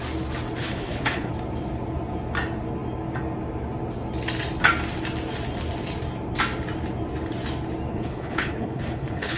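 A spatula scraping and knocking against a parchment-lined metal baking sheet and a plate while lifting baked fish fillets across. There are a few short scrapes and light knocks spread through, the sharpest about four and a half seconds in, over a faint steady hum.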